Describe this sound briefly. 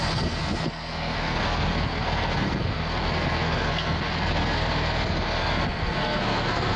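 Caterpillar C12 inline-six diesel of a 2000 Peterbilt 377 semi truck running steadily at idle.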